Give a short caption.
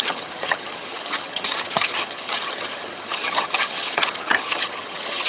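Paper and card pages being handled while a booklet is hand-sewn with needle and thread: scattered light rustles, taps and scrapes.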